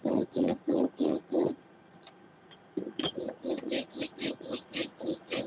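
Rhythmic back-and-forth rubbing strokes on a surface, about three to four a second, stopping about one and a half seconds in and starting again a second later with a sharp click.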